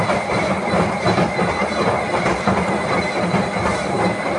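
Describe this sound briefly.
Miele Professional washing machine drum turning with laundry tumbling during a 50 °C whites wash, a steady motor hum under the churning of the load.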